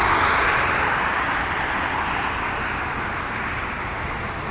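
Highway traffic going by: a car passes close with a tyre-and-engine hiss that eases off as it moves away, over a steady low rumble.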